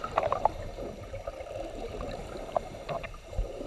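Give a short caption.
Muffled underwater sound picked up through an action camera's waterproof housing: water sloshing and gurgling just below the surface in recurring swells, with a few sharp clicks or knocks.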